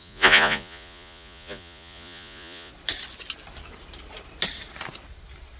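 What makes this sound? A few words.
knocks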